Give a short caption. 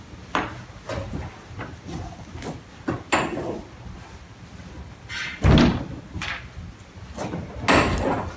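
Chair being moved and bumped on the floor: scattered knocks.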